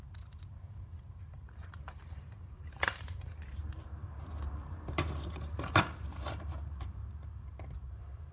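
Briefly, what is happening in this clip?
Scattered clicks, taps and rattles of a cordless drill and a thin metal part being handled and set up on a wooden bench.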